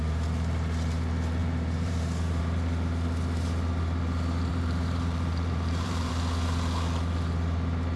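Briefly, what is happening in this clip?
John Deere 2038R compact tractor's three-cylinder diesel engine at high throttle, driving a Frontier 3-point PTO wood chipper.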